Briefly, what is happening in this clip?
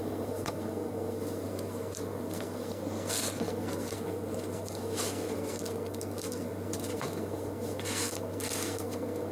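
Plastic slotted spatula cutting down through toasted grilled cheese sandwiches on a ceramic plate: scattered clicks and knocks of the spatula edge against the plate, and a couple of short scrapes, over a steady low hum.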